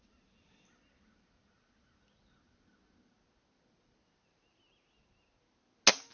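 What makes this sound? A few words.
air rifle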